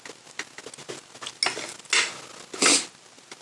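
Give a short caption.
Plastic fork clicking and scraping against glass bowls while picking up food: a scatter of faint light clicks.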